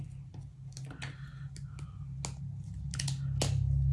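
Scattered small irregular clicks and handling noises of a NYX Shout Loud liquid lipstick tube being opened and handled, over a low steady hum that grows a little louder near the end.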